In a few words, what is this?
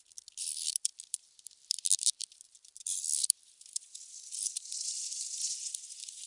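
crickets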